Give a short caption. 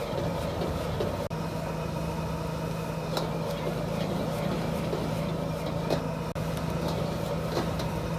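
Steady roar and hum of a high-output gas wok burner, with a few sharp clinks of a metal spatula striking the iron wok as it stir-fries.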